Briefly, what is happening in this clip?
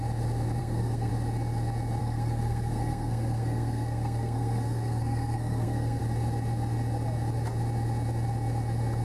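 Steady cabin noise of a McDonnell Douglas MD-83's rear-mounted Pratt & Whitney JT8D turbofans running at low power on the ground, heard from inside the cabin. It is a constant low hum with a fainter steady whine above it.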